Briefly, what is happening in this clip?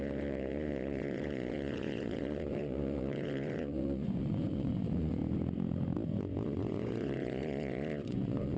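Yamaha TT-R125 dirt bike's single-cylinder four-stroke engine, heard close up, revving up and dropping back again and again as it is ridden hard through the corners and straights of a dirt track.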